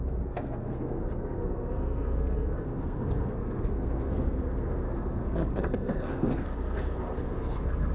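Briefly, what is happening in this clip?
A boat's engine running steadily, a continuous low hum, with indistinct voices in the background.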